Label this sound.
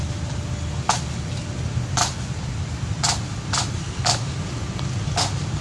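drum beat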